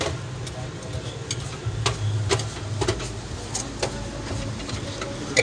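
Steady low engine-like rumble of street background noise, with scattered light clicks and clinks of serving utensils against plates and steel bowls.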